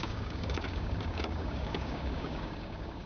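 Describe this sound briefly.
Boat motor running with a steady low rumble, with water splashing against the hull and several sharp knocks.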